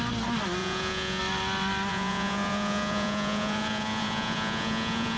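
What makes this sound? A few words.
race car engine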